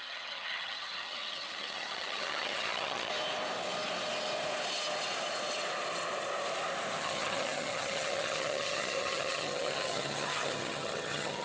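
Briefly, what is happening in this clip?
Boeing 777 freighter's twin GE90 turbofans on final approach.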